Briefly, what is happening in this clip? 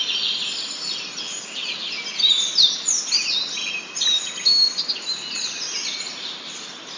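Birds calling and chirping in a dense, steady chorus of high trills and twitters.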